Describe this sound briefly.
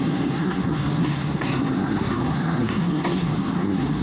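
Fried rice being stir-fried in a large wok: a steady loud sizzle with a low roar under it, the metal spatula scraping and knocking on the wok.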